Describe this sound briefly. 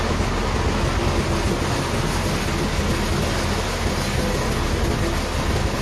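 Large vertical band sawmill cutting a slab lengthwise from a big hardwood log: steady, loud machine and blade noise with a low hum underneath, without a break.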